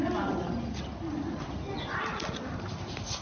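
Hoofbeats of a horse walking on the soft dirt footing of an indoor arena, a few light clicks through the second half, with faint voices.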